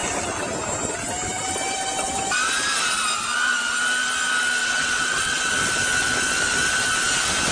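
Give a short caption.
Electric motors and fans of an RC VTOL model plane running at high speed.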